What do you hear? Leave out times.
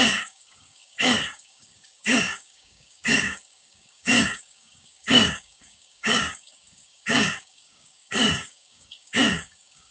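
A man's forceful exhalations in bhastrika (bellows breath).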